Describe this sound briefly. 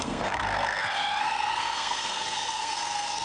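Sliding mitre saw whining up to speed.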